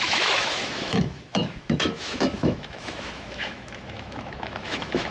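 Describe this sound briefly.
Handling noises aboard a fishing kayak. A rustling hiss comes first.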